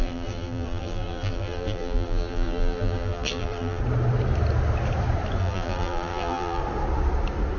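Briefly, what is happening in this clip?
Steady low rumble of outdoor background noise.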